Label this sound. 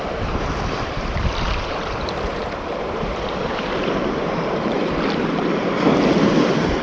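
ocean waves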